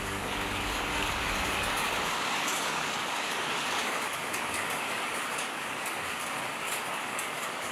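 Heavy rain pouring down, a steady even hiss. A low steady hum under it fades out about one and a half seconds in.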